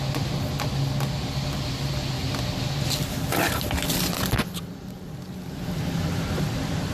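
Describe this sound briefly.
Close-up handling noise of a hand-held camera microphone.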